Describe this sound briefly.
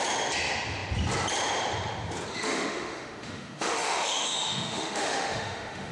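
Squash rally: the ball struck hard by rackets and slapping off the walls several times, each shot ringing on in the hall, with short high squeaks of court shoes on the wooden floor.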